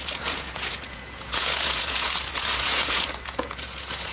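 Crinkling, rustling handling noise close to the microphone as a Geiger counter is laid down on top of a sample. It is loudest for about two seconds in the middle.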